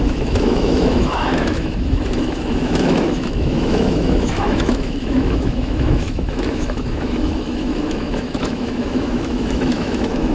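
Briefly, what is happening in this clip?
Commencal Meta TR full-suspension mountain bike rolling fast down a dirt forest trail: steady rumble of the tyres on the dirt, with scattered knocks and rattles as the bike goes over bumps.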